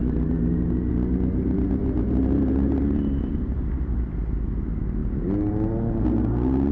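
Inline-four sport motorcycle engine running on the road. About two-thirds of the way in the revs climb sharply, dip briefly as in a gear change, and climb again near the end.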